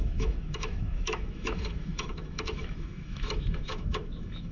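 Sharp metal clicks and ticks of a hand tool working the fastener of the DB killer (baffle) inside a Rajdoot motorcycle's silencer as it is refitted, irregular, about two or three a second.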